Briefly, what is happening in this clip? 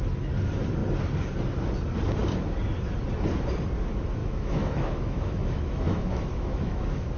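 An R62A subway train running along the track, heard from inside the front car.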